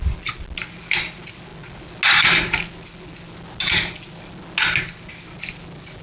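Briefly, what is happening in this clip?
Fork mashing cooked pumpkin on a glass plate.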